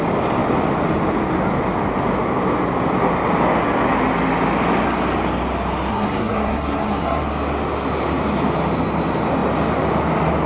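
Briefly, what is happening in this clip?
Scania-chassis Marcopolo Paradiso 1800DD double-decker coach moving off and driving away, its diesel engine running under load with a steady low rumble over street noise.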